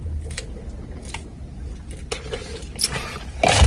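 A few faint small clicks over a low, steady cabin hum, then a short, louder thump near the end as a paper fountain-drink cup is set down.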